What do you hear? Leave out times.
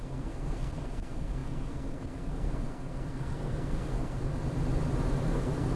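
2003 Ford F-250 Super Duty's 6.8L V-10 heard from inside the cab while cruising on the highway: a steady engine drone with tyre and road noise. The owner reckons the new spark plugs and ignition coil have cured its misfire.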